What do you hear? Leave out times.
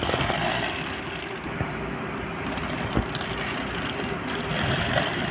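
Small electric motor of a battery-operated toy train whirring steadily, with a few light plastic clicks as the train is handled on its plastic track.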